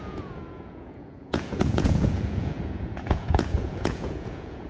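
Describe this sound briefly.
Aerial firework shells bursting in a display.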